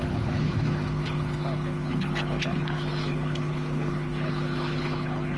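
Steady low electrical hum, with faint background voices and a few faint clicks.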